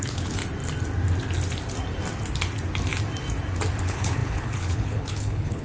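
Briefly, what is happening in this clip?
A hand gently squeezing and mixing wet raw ground-chicken mince in a glass bowl: faint, soft squelching with many small ticks, over a low steady hum.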